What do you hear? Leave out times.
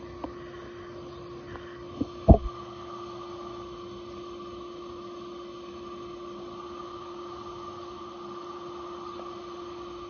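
Bee vacuum extraction rig running steadily at a bumblebee nest entrance: a constant hum with a higher steady whine, drawing bees through the hose into a plastic collection bottle. A few sharp knocks from the hose and bottle being handled.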